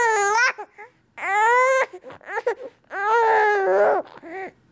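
A 15-week-old baby fussing face-down on her tummy: three drawn-out whiny cries, each under a second, then a short one near the end.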